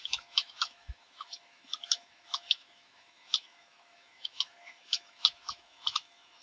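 Computer keyboard keystrokes clicking in irregular runs of typing, a few keys a second with short pauses between words.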